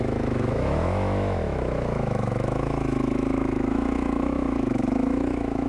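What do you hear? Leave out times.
Suzuki DR-Z400 dirt bike's single-cylinder four-stroke engine running at low revs.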